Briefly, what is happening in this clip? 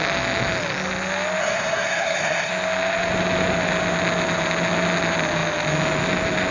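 Multirotor drone's electric motors and propellers whining steadily, heard from the camera on board.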